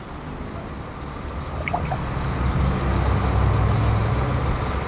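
Low engine rumble of a road vehicle going by in the street. It swells about halfway through and eases slightly near the end, with a brief click near two seconds in.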